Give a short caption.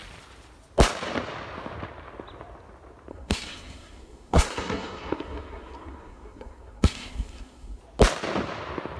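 Five-shot salute candle firing.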